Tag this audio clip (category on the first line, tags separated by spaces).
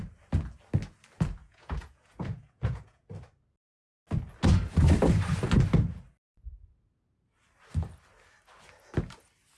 Sound effects > Human sounds and actions
collapse crash drop dropping fall falls floor flooring ground impact slide-whistle swoon thud tumble wooden